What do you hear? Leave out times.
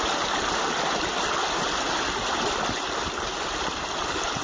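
Shallow river flowing over rocks, a steady rushing of water.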